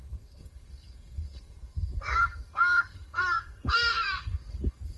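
An animal calling four times in quick succession, each call a short pitched note about 0.6 s after the last, starting about two seconds in.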